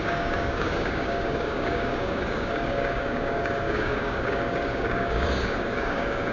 In the station hall, Station broadcast message sound, Luggage, lunar New Year
Binaural recordings, Sony PCM D100+ Soundman OKM II